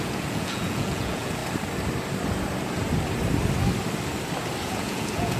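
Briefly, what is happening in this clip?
Wind buffeting the microphone: a low, uneven rumble that swells and fades in gusts.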